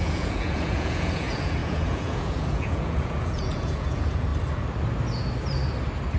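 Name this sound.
ambient noise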